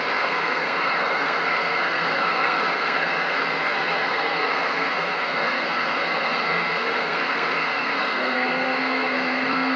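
Steady static hiss from a Galaxy CB radio's speaker, an open channel with no station coming through clearly. A steady low tone joins near the end.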